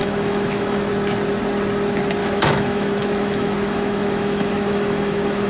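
A steady low hum, with one sharp click about halfway through.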